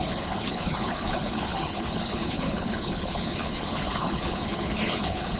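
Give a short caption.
Chicken curry simmering and bubbling in a large iron kadai over a wood fire, a steady watery bubbling.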